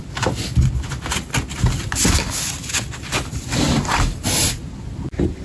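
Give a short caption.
Folded sheets of heavy cotton printmaking paper handled by hand: irregular rustles and soft taps as the stack is shifted, squared up and set down.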